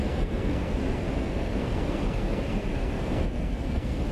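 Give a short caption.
Steady loud drone of a skydiving jump plane's engine and propeller inside the cabin, mixed with rushing wind.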